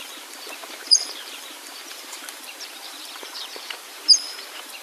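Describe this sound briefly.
Bengal florican calling.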